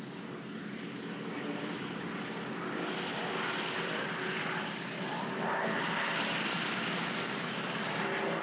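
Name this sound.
aircraft engine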